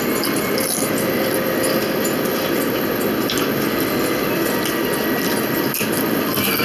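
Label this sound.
eating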